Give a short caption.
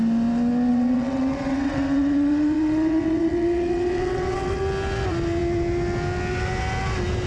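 BMW S1000RR's inline-four engine pulling hard at high revs. Its pitch climbs and falls with the throttle.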